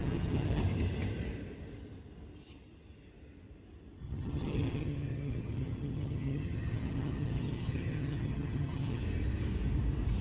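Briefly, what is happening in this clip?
Double-stack container well cars of a freight train rolling past close by: a steady low rumble of steel wheels on rail with repeated clacking as the trucks cross rail joints.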